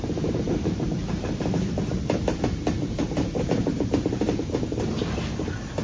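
Loaded lumber flatcars rolling slowly past on the rails: a steady rumble of wheels on track with a run of quick clicks and clanks through the middle.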